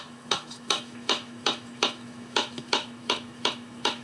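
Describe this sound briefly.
Kitchen knife slicing a peeled banana on a paper plate.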